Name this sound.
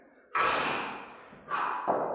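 breathing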